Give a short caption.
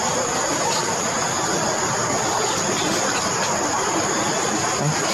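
Steady, high-pitched drone of insects chirring in the forest.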